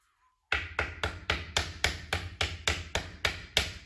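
A hammer striking the top edge of a dovetailed wooden drawer box, knocking the dovetail joints together. It gives a quick, even run of about fifteen sharp blows, about four a second, starting about half a second in and stopping shortly before the end.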